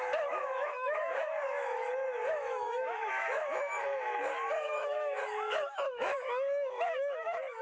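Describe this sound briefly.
Six Siberian huskies howling together, many overlapping wavering howls at different pitches.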